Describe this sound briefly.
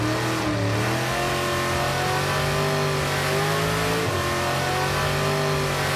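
Hot-rodded 1956 Chevy 210's engine revving.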